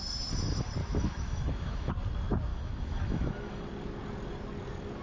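Wind buffeting the microphone and tyre rumble on asphalt while riding an electric motorcycle, with a few knocks from bumps. About three and a half seconds in it drops to a quieter, steadier ride with a faint steady hum.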